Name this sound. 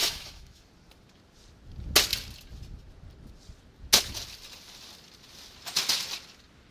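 axe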